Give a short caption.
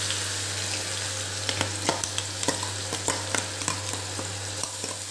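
Onion, garlic and ginger paste sizzling in hot oil in a metal kadhai as it is sautéed, stirred with a metal ladle that scrapes and clicks against the pan.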